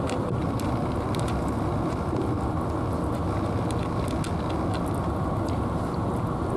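Domestic cat eating from a bowl of dry kibble and fish, its chewing heard as irregular small crunchy clicks, over a steady low background rumble. One sharper knock comes a little under half a second in.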